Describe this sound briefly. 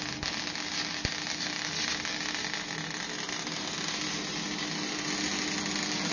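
MIG welding arc on aluminium from a Retop MIG 250i welder: a steady hissing crackle.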